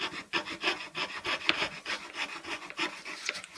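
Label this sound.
fretsaw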